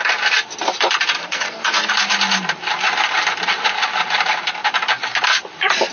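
Fast-forwarded workshop sounds: a quick, busy run of clicks, rattles and knocks from hand tools and plastic parts as the windscreen is unscrewed from the motorcycle, with a louder knock a little before two seconds in and again near the end.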